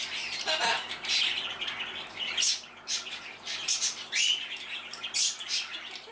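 Blue-and-yellow macaw making a series of short, sharp squawks and chirps, with one rising call about four seconds in.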